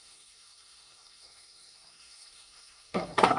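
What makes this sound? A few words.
bamboo poles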